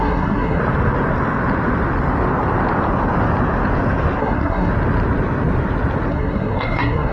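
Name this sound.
car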